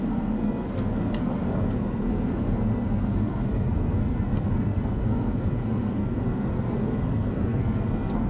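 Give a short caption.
Steady in-cabin road noise of a Daihatsu Rocky 4WD driving on a snow-covered road: tyres on packed snow and a low engine hum, with a few faint clicks.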